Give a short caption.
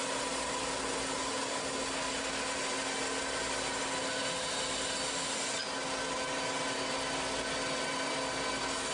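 Multi-spindle CNC beam drilling machine running: a 22 mm drill boring through a steel channel gives a steady, multi-toned machine whine.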